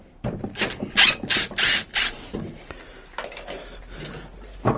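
Cordless drill driver running in several short bursts about a second in, backing a screw out of the wooden sash, followed by a single knock near the end.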